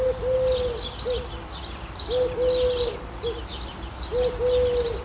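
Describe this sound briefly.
A dove cooing.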